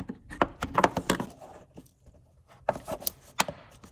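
Hand tools clicking and clacking against the plastic fan shroud and its clips as they are pried apart: a string of sharp, short knocks, a cluster about a second in and another near three seconds.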